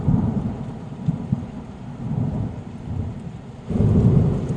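Wind buffeting an outdoor microphone: a low, gusting rumble that eases off and swells again about three and a half seconds in.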